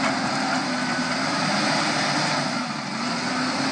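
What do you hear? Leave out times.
Large wheel loader's diesel engine running under load while its brush rake pushes through scrub, the engine note dipping and rising as it works.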